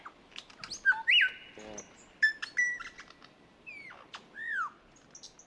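Wild birds calling in quick succession: whistled notes, chirps and sharp rising and falling sweeps, several overlapping, the loudest a strong whistle about a second in. A brief low thump at the very start.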